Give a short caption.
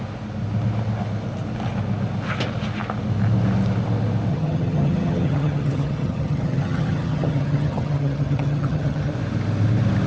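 Nissan Titan pickup's 5.6-litre V8 engine working at crawling speed over rock ledges, its note rising and falling with the throttle and growing louder as the truck comes closer.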